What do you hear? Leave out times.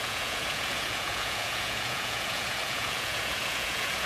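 Steady rushing splash of a small outdoor fountain's spray jets, mixed with the running of road traffic and vehicle engines.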